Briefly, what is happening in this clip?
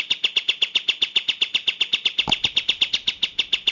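Recorded songs of a kapas tembak bulbul and a crested jay (cililin) played back as a songbird training track.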